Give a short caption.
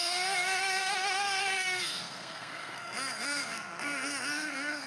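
Small nitro engines of radio-controlled racing cars revving up and easing off over and over as they drive, their whine rising and falling in pitch.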